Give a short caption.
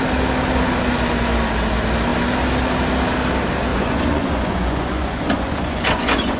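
Caterpillar excavator loading earth into a dump truck: a diesel engine runs steadily, its pitch dipping and rising under hydraulic load. Several sharp knocks and clanks are heard as the bucket and dumped soil hit the truck's steel bed.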